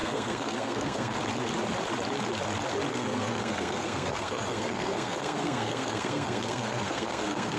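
Steady rain: an even, unbroken hiss of falling rain with no single drops standing out.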